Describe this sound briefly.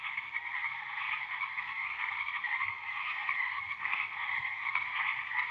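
Dense chorus of many frogs calling at once, an unbroken chattering trill that holds steady throughout.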